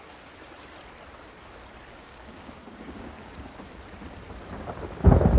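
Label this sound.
rain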